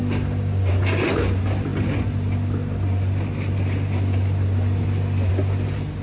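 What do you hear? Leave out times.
Kubota U55-4 mini excavator's diesel engine running under working load, its note rising and falling as the hydraulics work.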